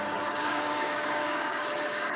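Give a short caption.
Hoover Elite 350 upright vacuum, with a 5-amp motor, 7-blade fan and dual-row brush roll, running steadily while it is pushed over carpet. It is a continuous motor-and-airflow hum with a steady high tone, and its level wavers slightly.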